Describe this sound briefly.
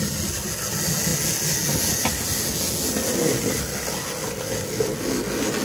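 Small OO gauge model locomotives running: the electric motors whirring and the wheels rumbling over the rails.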